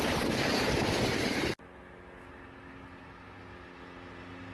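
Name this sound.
train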